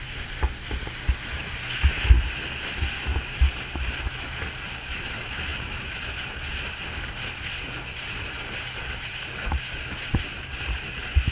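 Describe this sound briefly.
A motorboat running steadily across open water: a constant low engine drone under steady water and wind rush.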